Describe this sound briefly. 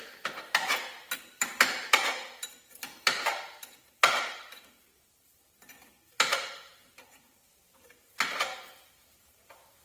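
Wrench working the hydraulic hose fittings on a garden tractor's remote valve: a series of sharp metal clicks and clinks.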